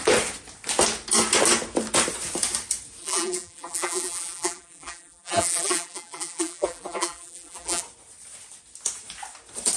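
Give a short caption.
Someone in nitrile gloves handling and shifting objects: irregular rustling, light clicks and knocks.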